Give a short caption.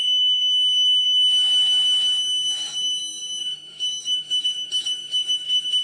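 Buzzer wired to a hall effect proximity sensor.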